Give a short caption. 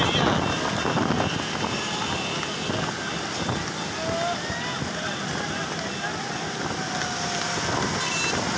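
Steady rumble of cart wheels and traffic on a road, with wind on the microphone, heard from a moving cart.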